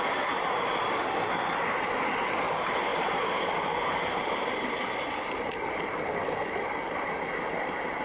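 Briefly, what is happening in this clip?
OO gauge model train running along its track, heard from a camera riding on board.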